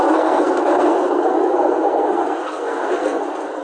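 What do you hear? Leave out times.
E231 series commuter train running, heard from inside the carriage.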